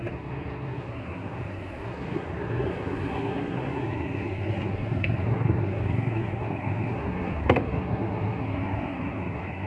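Steady outdoor background rumble, with no clear tone, that swells slightly about two seconds in. A faint click comes about halfway through, and a sharp, louder click a little later.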